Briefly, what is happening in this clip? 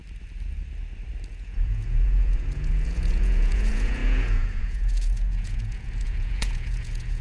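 Chevrolet Avalanche V8 through a Dynomax Bullet muffler, revving up as the truck pulls through deep snow.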